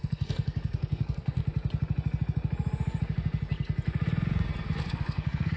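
Motorcycle engine running at low speed, a steady fast thumping beat of about a dozen pulses a second.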